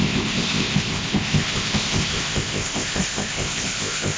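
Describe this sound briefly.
Steam tank locomotive working hard up a steep 1-in-36 gradient, its exhaust and steam getting louder as it approaches, hauling carriages.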